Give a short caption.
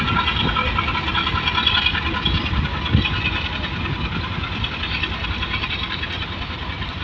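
AGE-30 diesel-electric locomotive pulling a passenger train away from the station, its engine running under power and fading as it moves off, while the coaches roll past with a few low thuds over the rail joints.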